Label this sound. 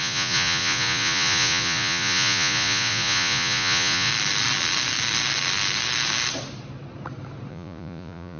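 welding arc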